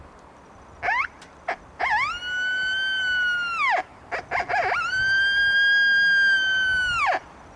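Coyote howler call, a Woodwise mouth-blown howler, imitating coyote howls: a few short rising yips, then a long howl that slides up, holds steady and drops off, then more short yips and a second long howl that rises, holds and falls off near the end.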